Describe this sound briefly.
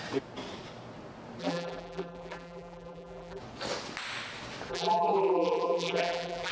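Plastic cups being picked up and set down on a table: a few light knocks and taps.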